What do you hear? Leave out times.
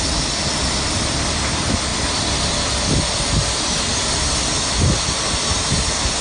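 Semi truck diesel engine running at idle with a steady hiss.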